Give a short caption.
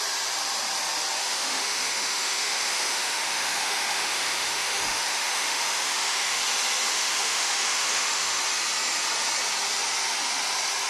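Handheld electric angle polisher with a round polishing pad running steadily, buffing a marble countertop to a shine; a continuous motor whine that swells slightly in places.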